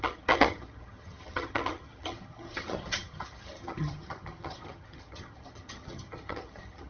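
Irregular light clicks and knocks of handling, scattered through, with a couple of brief voice sounds in between.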